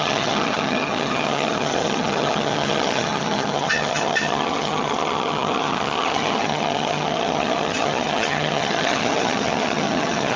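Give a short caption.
Steady background noise of vehicle traffic, with a couple of brief faint clicks.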